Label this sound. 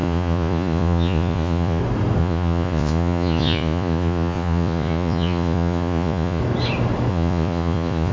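bird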